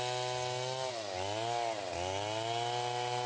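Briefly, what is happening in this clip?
Stihl MS 070, a large two-stroke chainsaw, running at full throttle while sawing through wood.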